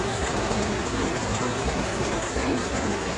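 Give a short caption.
Pizza box making machine running, with corrugated cardboard sheets passing through its rotary die-cutting rollers: a steady, fast mechanical clatter over a constant hum.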